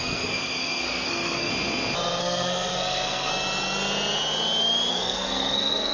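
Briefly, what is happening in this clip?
Electric RC helicopter, a custom-stretched T-Rex 600 on 690 mm blades, heard from a camera slung beneath it. It gives a steady motor whine and rotor noise.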